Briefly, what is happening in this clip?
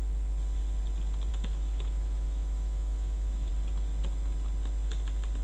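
Computer keyboard keys clicking in a few scattered runs as a command is typed, over a steady low hum.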